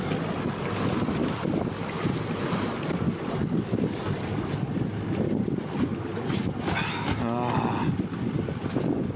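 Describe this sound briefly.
Boat engine running steadily with a low hum, under wind and water noise.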